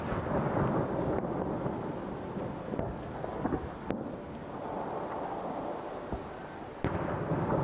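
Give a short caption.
Aerial firework shells bursting.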